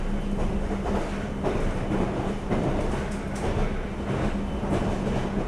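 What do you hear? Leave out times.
Cabin running noise of a TRA EMU700 electric multiple unit travelling at speed: a steady rumble with a low hum, and irregular clicks of the wheels over the track.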